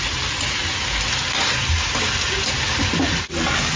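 Macaroni, sausage and corned beef sizzling in a stainless steel wok as they are stirred with a metal spoon, dry-sautéed before any water goes in. Two sharp clicks of the spoon against the pan, about one and a half and two and a half seconds in.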